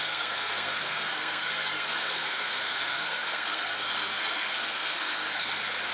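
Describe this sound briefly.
Ring spinning frames running in a cotton spinning mill: a loud, steady mechanical din of many spindles turning, with a constant low hum beneath.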